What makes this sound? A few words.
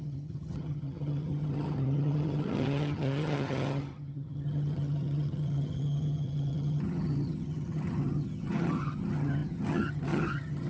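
car engine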